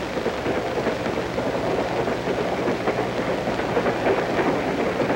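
Steady crackling hiss with a low, even hum: the surface noise of an old 16mm optical film soundtrack.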